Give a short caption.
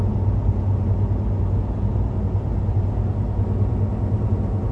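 Semi truck's diesel engine and tyres running steadily at highway speed, heard from inside the cab as an even low drone with a deep hum.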